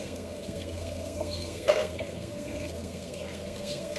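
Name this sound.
washing machine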